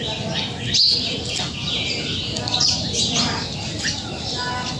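Sharp, high-pitched animal chirps, the loudest about a second in, with a few softer chirps after it.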